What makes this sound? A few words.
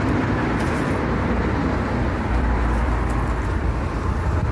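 traffic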